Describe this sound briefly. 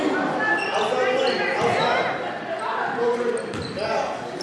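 Basketball game in a large gym: a ball bouncing on the hardwood court.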